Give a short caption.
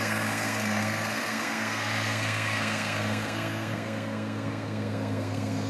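Tigercat 630D wheeled skidder's diesel engine running steadily as the machine drives around.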